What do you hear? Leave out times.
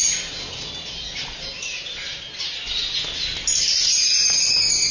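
A roomful of caged finches and lovebirds chirping and calling at once, many short high calls overlapping, with wings fluttering now and then.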